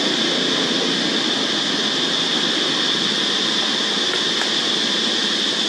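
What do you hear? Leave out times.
Steady forest background.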